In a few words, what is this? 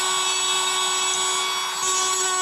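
power tool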